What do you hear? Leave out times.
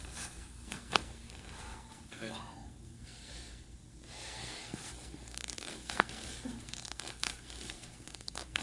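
Chiropractic spinal manipulation by hand on the back, giving sharp joint cracks.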